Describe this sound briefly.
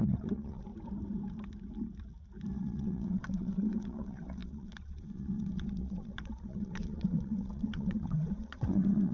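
Water sloshing and gurgling, recorded with the microphone underwater while snorkeling: a steady, muffled low rumble with scattered faint clicks.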